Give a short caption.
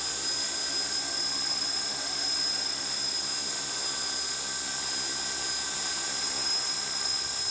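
450-size radio-controlled helicopter in flight: the steady high-pitched whine of its electric motor and gears, with the rotor running.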